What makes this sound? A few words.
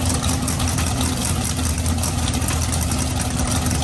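car engine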